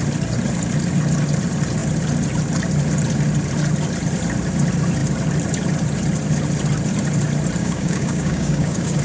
Soundscapes > Nature
WATRMisc-Samsung Galaxy Smartphone, CU Water, Flowing, Motor, Running Nicholas Judy TDC
Water flowing with motor running. Recorded at Green Top.